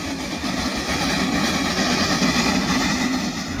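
Steam saddle-tank locomotive working a passenger train past: a steady rushing sound of exhaust steam, building a little over the first second.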